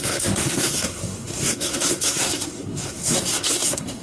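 Paper rustling and crinkling as it is handled and pressed around a plastic water can, in a run of short, irregular scratchy bursts.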